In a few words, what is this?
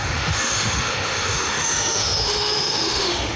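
RC jet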